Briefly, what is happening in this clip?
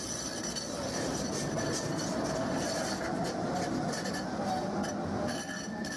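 Budapest tram passing close through a tight curve, wheels squealing on the rails over a steady rumble and rattle.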